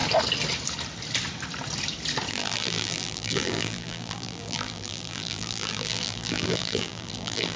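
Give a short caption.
Laundry being rinsed by hand in a laundry tub under a running tap: water running and splashing as wet clothes are sloshed and squeezed, in irregular surges.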